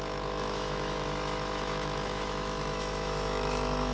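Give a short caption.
Breville Barista Pro espresso machine pulling a shot.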